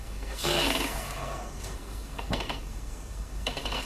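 A painter's breath and the small clicks and taps of brush and palette being handled at a paint trolley: a short breathy noise about half a second in, then two quick clusters of clicks, one past the halfway mark and one near the end, over a low steady hum.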